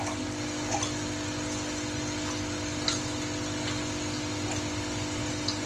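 Aquarium pump running with a steady hum and water trickling into the tank, with a few small drips about a second or two apart.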